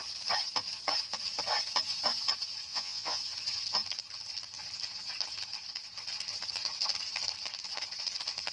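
Halved meatballs and chopped garlic sizzling in hot oil in a pan, with a metal spatula scraping and tossing them in quick strokes for about the first half, then steady sizzling alone.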